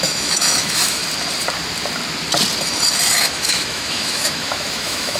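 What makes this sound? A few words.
scraping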